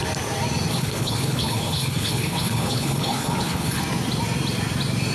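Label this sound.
animal call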